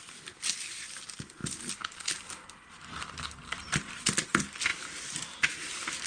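Masking tape being pulled off its roll and pressed onto paper envelopes, with paper rustling and crackling, a snip of scissors cutting the tape about three and a half seconds in, then hands smoothing the tape down.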